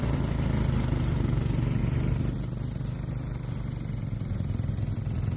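Red two-stage snowblower's small gasoline engine running steadily with a low hum while its auger and chute throw snow; the sound eases a little about two and a half seconds in.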